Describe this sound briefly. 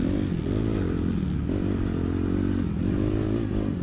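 Dirt bike engine racing on a motocross track, heard close from the bike itself: the revs climb and fall over and over as the rider works through the gears.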